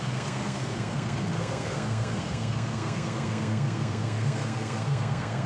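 Swimmers splashing in an indoor pool over a steady low drone.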